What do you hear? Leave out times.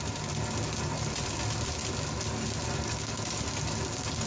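Marbled beef steak sizzling in hot oil in a frying pan.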